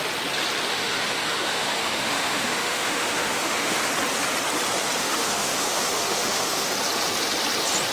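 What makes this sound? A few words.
stream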